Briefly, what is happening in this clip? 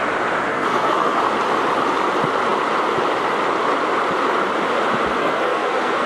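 River water rushing steadily, an even hiss of flowing water.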